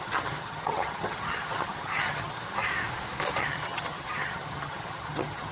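A crow cawing about five times in the background, each call harsh and falling in pitch, with a few sharp clicks and knocks from the trials bicycle being ridden and balanced.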